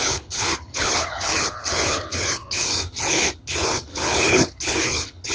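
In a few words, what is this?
spray can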